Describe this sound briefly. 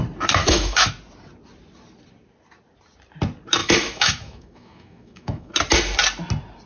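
Hand-squeezed Arrow PowerShot staple gun firing staples through fleece into a wooden lid.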